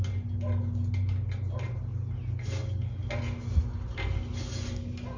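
Trailer wiring being pulled hand over hand through a hollow steel frame tube: faint scraping and rustling strokes about once a second, over a low steady hum, with one small click a little past the middle.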